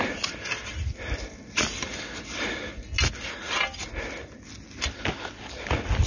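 Footsteps and rustling on loose, freshly torn-up soil and dry grass, with scattered sharp cracks and clicks and a few soft low thuds near the end.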